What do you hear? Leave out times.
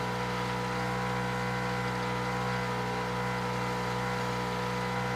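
Steady hum of a Proctor Silex microwave oven running while it heats a whole ostrich egg, mixed with the drone of a neighbour's air compressor. Level and pitch stay unchanged throughout.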